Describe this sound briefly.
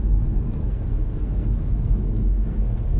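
Steady low rumble of a car's engine and tyres on the road, heard from inside the cabin.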